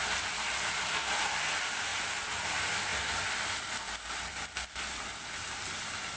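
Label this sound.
frying food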